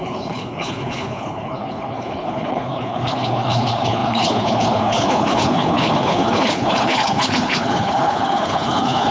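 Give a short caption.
Electric trolleybuses moving through the station loop.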